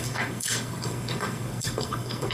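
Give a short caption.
Close-miked mouth sounds of a person chewing king crab meat: soft wet smacks and clicks.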